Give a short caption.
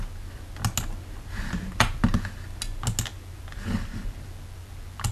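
A few sharp clicks at a computer, mostly in quick pairs, like keys being pressed, over a steady low hum.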